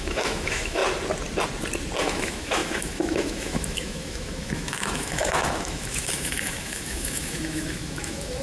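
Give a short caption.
A person chewing and biting steamed snake.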